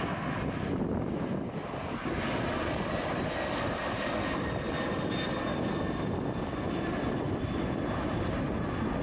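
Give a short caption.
Boeing 767's twin turbofan engines at takeoff thrust as the airliner lifts off and climbs out.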